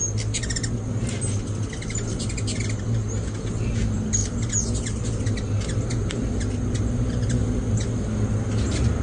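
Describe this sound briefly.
Hummingbirds at a feeder giving short, very high chip notes scattered throughout, over a steady low hum.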